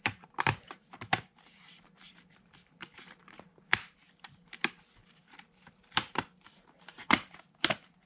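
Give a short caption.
Plastic bottom cover of an HP Omen laptop being pressed down by hand, its clips snapping into place with a series of sharp clicks.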